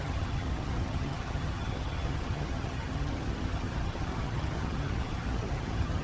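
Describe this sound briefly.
Open microphone picking up a steady hiss and a faint hum, with a few scattered low thumps.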